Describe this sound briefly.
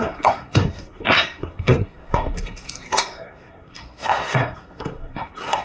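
Handling of a cardboard trading-card hobby box on a glass counter: a string of irregular knocks, slides and rustles of cardboard.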